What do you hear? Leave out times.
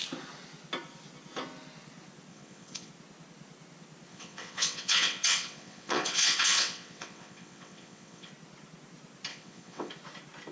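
Metal clinks and clatter from a motorcycle skid plate, its bracket and bolts being handled and fitted by hand against the crash bars: irregular knocks.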